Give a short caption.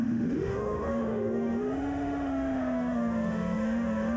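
FPV freestyle quadcopter's brushless motors and propellers whining, heard from the onboard camera.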